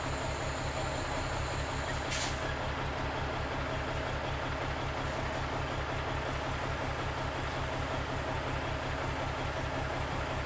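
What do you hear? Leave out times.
Marmon 57P semi truck's diesel engine idling with an even low pulse.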